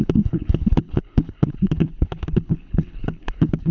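Small motorcycle running while it rides over a bumpy dirt path, with a dense, irregular clatter of knocks and rattles over a low engine rumble.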